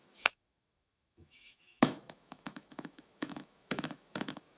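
A faint single tap about half a second in, then from about two seconds in a quick, irregular run of soft taps and knocks.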